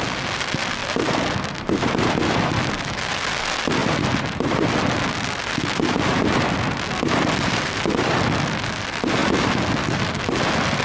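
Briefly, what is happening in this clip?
Fireworks display.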